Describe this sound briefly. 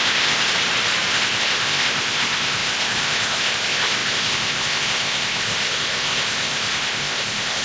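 Fountain jets falling and splashing steadily into a pool, an even rush of water.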